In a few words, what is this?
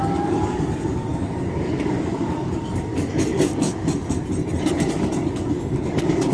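tram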